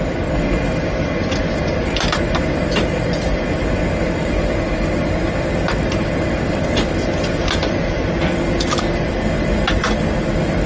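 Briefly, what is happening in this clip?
Steady hum and rumble of an Airbus A220 flight deck during engine start, with a few sharp clicks scattered through it.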